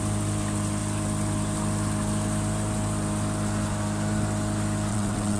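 A small boat's motor running steadily at cruising speed, an even hum with the wash of the churning wake behind it.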